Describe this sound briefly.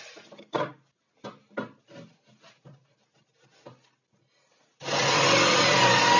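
Handheld electric jigsaw cutting plywood in three short cuts.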